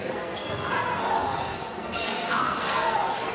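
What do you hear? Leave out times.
Basketballs bouncing on a hardwood gym floor, mixed with the overlapping chatter and shouts of players and onlookers, echoing in a large gym.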